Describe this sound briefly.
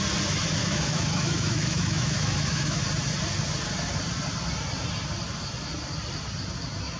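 Steady outdoor background.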